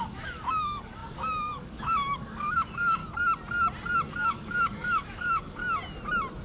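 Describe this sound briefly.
Large birds calling outdoors.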